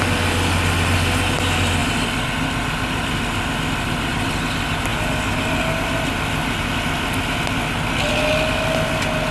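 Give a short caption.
Massey Ferguson 699 tractor's six-cylinder diesel engine running steadily while it works its front loader.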